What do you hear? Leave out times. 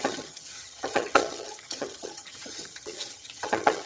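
Wooden spatula stirring and scraping chopped onions and spices around a non-stick kadai while they fry: soft, irregular scrapes and taps.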